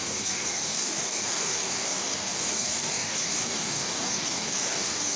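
Folder-gluer machine running: a steady, even mechanical noise with a constant high hiss over it.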